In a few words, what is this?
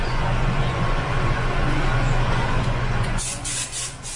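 airbrush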